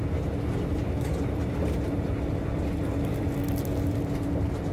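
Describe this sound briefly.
Ride noise inside a moving rubber-tyred tram: a steady rumble with a constant low hum.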